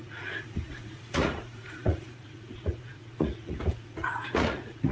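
Small basketball knocking against a mini hoop and bouncing: about six sharp, irregular knocks and thumps, the strongest about one and a half seconds in and again about four and a half seconds in. A steady low hum runs underneath.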